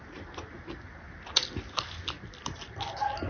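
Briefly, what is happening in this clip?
Close-up eating sounds: a mouthful of stir-fried bamboo shoot being bitten and chewed, with wet smacking and sharp clicks of the lips and mouth.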